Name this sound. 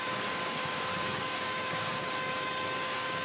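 vacuum cleaner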